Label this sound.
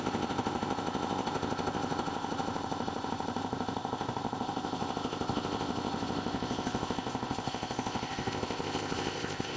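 air compressor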